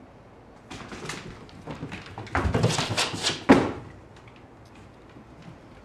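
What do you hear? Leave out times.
A cat's paws thumping and scrabbling on a hardwood floor as it runs in bursts.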